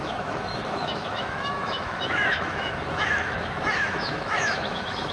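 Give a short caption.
Eurasian coot chicks calling.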